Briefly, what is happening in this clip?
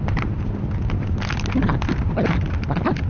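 Packaging being handled and unwrapped.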